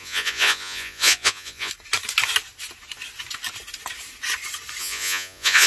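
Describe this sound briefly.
Plastic centre-console trim panel of a BMW E70 X5 being pressed and snapped into its clips: about five sharp plastic clicks spread through, with plastic rubbing and scraping between them.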